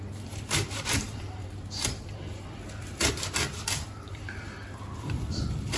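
Curved kitchen knife slicing through a hand-held bunch of red amaranth leaves: a handful of faint, short cutting strokes scattered through, over a steady low hum.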